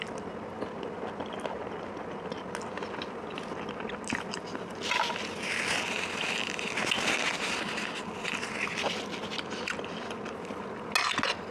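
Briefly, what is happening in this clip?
Close-miked eating: biting and chewing food, with scattered sharp clicks that fit cutlery tapping a plate.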